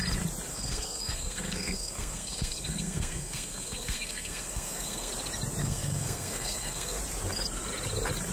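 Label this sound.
lion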